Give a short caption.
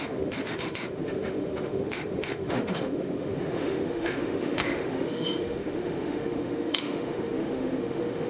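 Hand hammer striking red-hot steel.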